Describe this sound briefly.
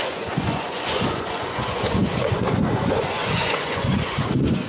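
Radio-controlled scale crawler truck's electric motor and gearbox whining in spells as it creeps over logs and rocks, with irregular knocks from its tyres and chassis against them.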